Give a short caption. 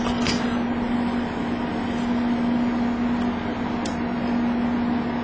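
Steady background hum with a few small clicks and taps from a screwdriver and an external hard drive enclosure being handled.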